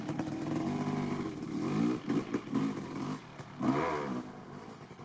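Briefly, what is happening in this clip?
Kawasaki KX250 single-cylinder two-stroke motocross bike (2003) with an FMF Gnarly exhaust riding by, its engine revving up and down again and again.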